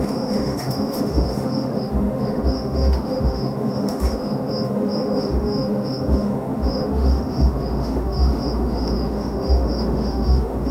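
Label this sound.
chirping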